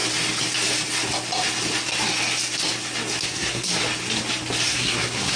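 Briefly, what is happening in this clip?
Cats crunching dry kibble from small dishes on the floor: a steady stream of small, irregular crunches and clicks, with now and then a dish knocking. A steady low hum runs underneath.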